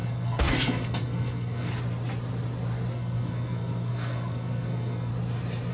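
A kick landing on a heavy bag with one sharp thud a little under half a second in, followed by a few fainter knocks, over a steady low hum.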